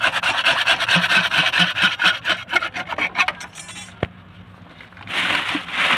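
Hacksaw cutting through CPVC plastic pipe in fast back-and-forth strokes for about four seconds, then stopping as the piece comes free. After a single click, a plastic bag rustles near the end.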